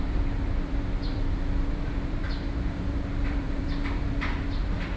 Taipei City, Taiwan - Construction beat sound
Construction beat sound, Sony PCM D50 + Soundman OKM II